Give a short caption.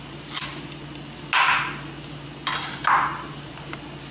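Kitchen knife chopping cilantro on a cutting board.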